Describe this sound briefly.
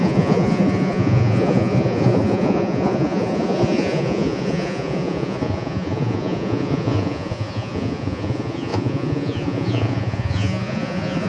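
Wind buffeting the microphone of a camera mounted on the licence-plate holder of a moving 2019 Yamaha R15 motorcycle, with the bike's single-cylinder engine running under the rush.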